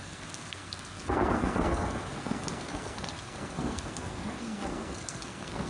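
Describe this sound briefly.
Steady rain falling.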